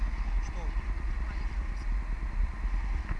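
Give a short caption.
Wind rushing over an action camera's microphone in paragliding flight.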